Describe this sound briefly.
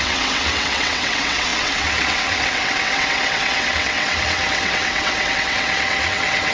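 Horizontal band sawmill sawing lengthwise through a log: the band blade cuts steadily through the wood over the machine's running, with a steady high whine that holds throughout.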